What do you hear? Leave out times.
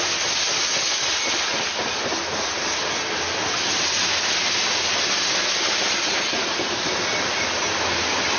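A long train of rapid-discharge hopper cars rolling past close by, with steady wheel-on-rail noise.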